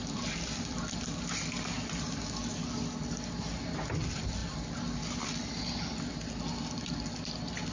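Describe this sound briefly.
Water squeezed from a mesh bag of wet, chopped bitter melon, dripping into a glass bowl in faint scattered drips over a low steady hum.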